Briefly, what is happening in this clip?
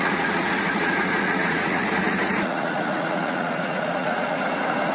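Heavy military truck diesel engine running loud and close, a dense steady rumble.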